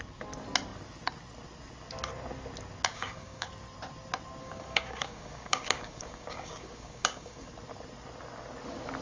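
A wooden spoon stirring chunks of potato and vegetables in stew in a ceramic pot, knocking against the pot in sharp, irregular clicks, one or two a second.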